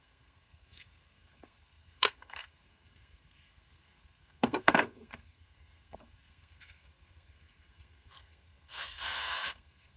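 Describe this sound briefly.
Aerosol spray hissing in bursts.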